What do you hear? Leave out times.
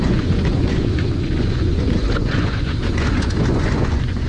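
Mountain bike descending a dirt trail: wind rumbling on the camera microphone, with tyres rolling and many short rattles and knocks as the bike goes over bumps.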